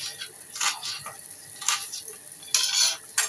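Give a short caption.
Kitchen utensils and dishes being handled: a dozen or so light, irregular clinks and taps.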